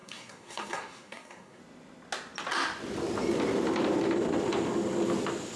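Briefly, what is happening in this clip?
Sliding glass patio door being handled: a few sharp clicks and knocks.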